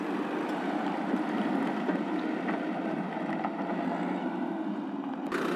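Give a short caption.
Steady engine running sound, like a tractor engine idling, even in level throughout.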